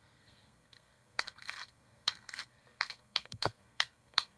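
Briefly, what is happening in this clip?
A hairbrush stroking through a doll's hair.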